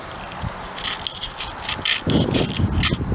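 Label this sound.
footsteps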